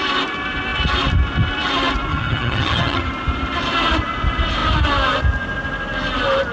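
Wheelchair trike rolling along a road: a steady whine of several tones from its drive, dipping in pitch about five seconds in, over a low rumble with frequent thumps of wind on the microphone.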